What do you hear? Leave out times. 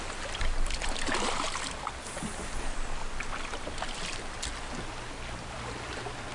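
Water splashing in several bursts as a hooked smallmouth bass thrashes at the surface beside the boat.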